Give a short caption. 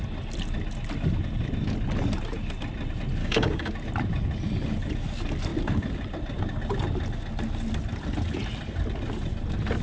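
Steady rumble of wind on the microphone and water washing against the hull of an open wooden fishing boat at sea, with a few sharp knocks as a wire fish pot is hauled up against the side.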